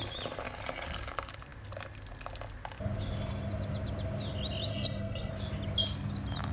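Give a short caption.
Birds chirping intermittently in the background over a steady low hum, with two sharp clicks.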